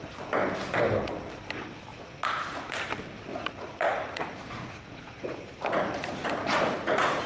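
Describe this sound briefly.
Table tennis ball clicking off the paddles and the table, a string of sharp hits at an uneven pace through the rallies, each one echoing in a large hall.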